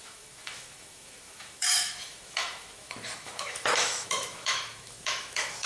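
Steel spoon clinking against a glass bowl as it stirs curd into ground spices. There is a string of about ten sharp, ringing clinks, starting about one and a half seconds in.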